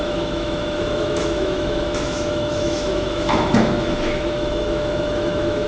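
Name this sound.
machine hum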